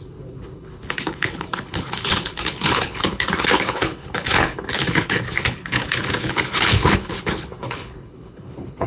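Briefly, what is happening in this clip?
Paper rustling and crackling as an envelope is opened and a sheet of paper pulled out and unfolded.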